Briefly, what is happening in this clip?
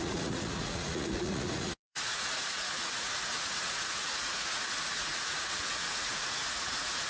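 Tokaido Shinkansen train passing slowly in heavy snow.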